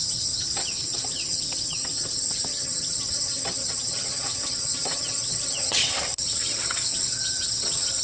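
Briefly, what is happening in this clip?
Steady, high-pitched insect chorus, unbroken throughout, with a few faint clicks and one sharper tick late on.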